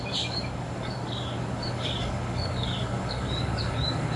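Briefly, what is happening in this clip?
SMC Laguna KB36 ceiling fan running with a low, steady motor hum while small birds chirp in repeated trills.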